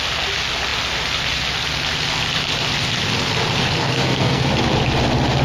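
Rain pattering on the creek's water surface, an even hiss of small drops. A low rumble builds over the last couple of seconds.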